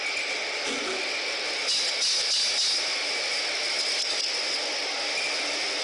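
Steady whirring hiss of a running machine, with a high whine held at one pitch.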